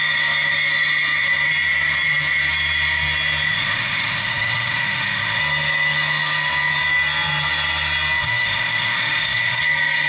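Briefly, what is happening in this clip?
Sustained ambient drone from an electric guitar run through effects pedals. High tones are held steady over a low hum, with only slight shifts as the pedal knobs are turned.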